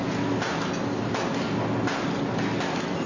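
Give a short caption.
Automatic paper bag making machine running.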